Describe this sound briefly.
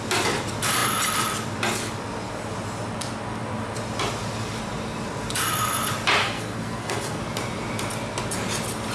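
Metal spatulas chopping and scraping ice cream mix on a frozen steel cold plate, with frequent sharp clinks and taps of the blades on the metal, over a steady machine hum.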